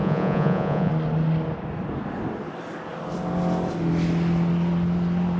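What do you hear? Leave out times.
Historic race cars passing one after another on a circuit, engines held at high revs with pitch falling sharply as each car goes by and at lifts or gear changes; a Mini 1300 passes first and a Cobra Daytona Coupé replica later. Wind noise buffets the microphone throughout.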